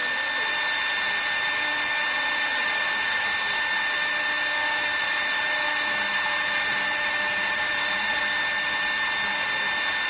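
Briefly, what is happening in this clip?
Mini CNC router's high-speed spindle running with a steady high whine while engraving wood.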